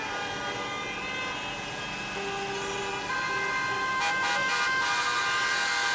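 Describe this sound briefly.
Many car horns honking at once in long, overlapping held blasts.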